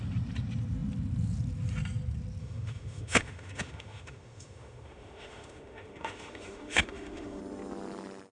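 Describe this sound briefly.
A low, steady rumble with a faint hum and a few sharp clicks.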